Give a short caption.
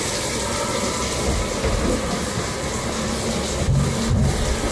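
A few knocks and clicks.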